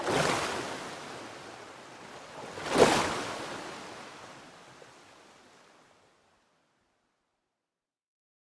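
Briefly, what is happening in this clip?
Water splashing and sloshing in a round tub.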